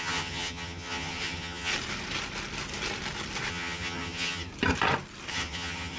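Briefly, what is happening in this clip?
Disposable plastic gloves crinkling and rustling as hands spread rice over seaweed and handle gimbap fillings, with a few sharp knocks.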